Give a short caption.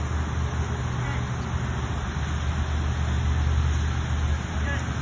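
Steady low rumble under a broad hiss of outdoor background noise, unbroken throughout.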